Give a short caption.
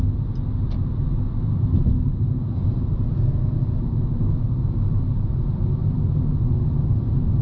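Honda Civic cruising at highway speed, heard from inside the cabin: a steady rumble of engine and road noise.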